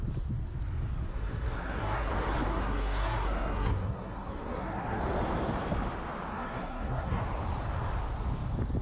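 Wind rumbling on the microphone, with a broad rushing noise that swells and fades, then swells again near the end.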